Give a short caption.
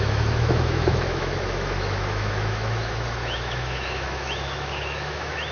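Outdoor ambience.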